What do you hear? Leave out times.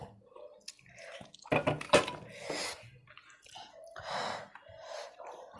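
Close-up eating sounds of runny lentil dal: wet slurps from the bowl rim and from licked fingers, chewing and squelching as a hand mixes the dal on a steel plate.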